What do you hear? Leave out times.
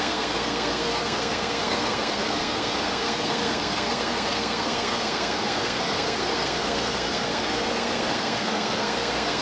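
Stationary 413/455 series electric train's onboard equipment running.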